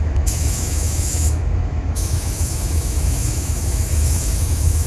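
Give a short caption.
Compressed-air gravity-feed paint spray gun hissing steadily as it sprays a coat onto a car body panel.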